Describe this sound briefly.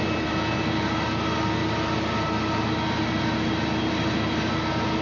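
Tractor engine and PTO-driven disc mower running steadily at work, heard from inside the cab: an even machine drone with a prominent constant hum.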